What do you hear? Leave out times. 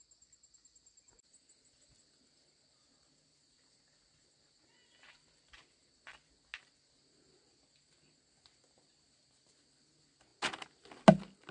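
Insects calling steadily in two high tones.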